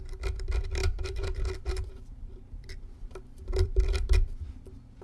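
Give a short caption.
Hobby knife blade scraping and picking the packed black composition out of a cut-open ground bloom firework's cardboard tube: bursts of rapid scratching with scattered clicks and a few sharper knocks.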